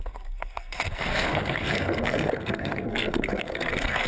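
A person and camera plunging into a river about a second in with a sharp splash, then a few seconds of churning water and bubbles rushing, heard from underwater.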